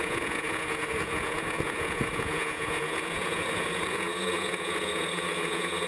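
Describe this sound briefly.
Parallax ELEV-8 quadcopter's four brushless motors and propellers whirring, heard from a camera mounted on its frame; the pitch of the motor whine drifts up and down as the throttle changes in flight. Gusty low buffeting on the microphone comes and goes.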